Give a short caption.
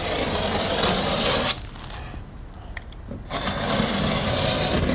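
Utility knife slicing along the fold through the paper backing of a snapped plasterboard sheet.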